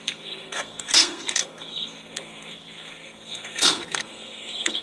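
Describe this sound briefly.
DeWalt staple gun firing staples through chicken wire into a wooden frame.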